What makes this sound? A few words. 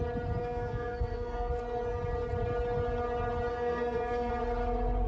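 train horn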